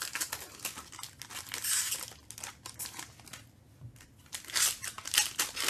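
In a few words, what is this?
card pack wrapper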